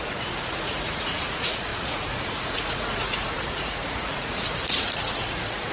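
Forest insects chirring in repeated high trills, each about a second long with short gaps between, over a faint steady high whine. A brief crackle comes about four and a half seconds in.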